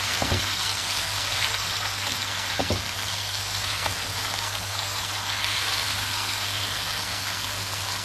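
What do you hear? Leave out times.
Vanjaram (seer fish) steaks sizzling in shallow oil on a dosa griddle.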